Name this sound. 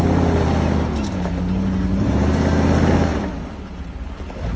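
SUV engine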